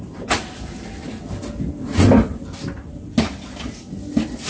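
A few separate knocks and scrapes of garden things being handled and moved, the loudest a dull thud about two seconds in.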